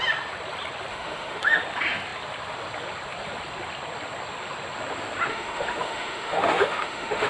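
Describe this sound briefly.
Water splashing in a small stream over the steady sound of running water.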